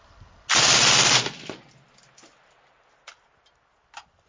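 Suppressed Lage MAX-11/15 5.56 rifle (TAC16 suppressor) firing one short full-auto burst of under a second, at about 940 rounds a minute with the gas block open seven clicks. A few faint clicks follow.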